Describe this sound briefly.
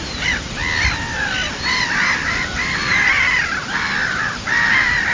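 A flock of black-headed gulls calling, many calls that slur downward overlapping without a break.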